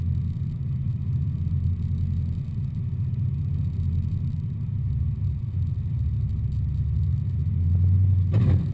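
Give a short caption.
LS7 V8 in a Nissan S13 drift car idling with a steady low rumble.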